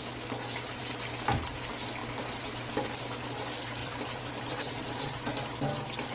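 Pre-soaked basmati rice poured and scraped by hand from a metal bowl into a pot of boiling water: wet splashing and hissing, with a few sharp clicks.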